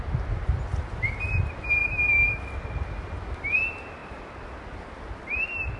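Three rising whistled notes, each sliding up and then levelling off; the first is held for about a second and a half, the next two about a second and a half apart are short. A faint low rumble lies under them.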